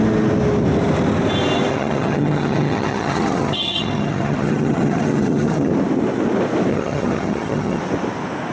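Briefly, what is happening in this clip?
Tram running through city traffic: a steady rumble and road noise.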